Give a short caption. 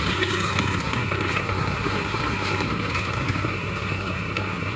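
Tractor diesel engine running steadily under load as it pulls a working rotavator, which adds a dense churning noise as it tills the soil.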